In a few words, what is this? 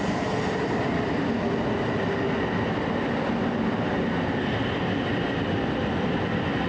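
train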